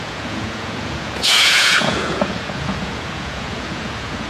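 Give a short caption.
A powerlifter's forceful bracing breaths during a heavy barbell back squat set.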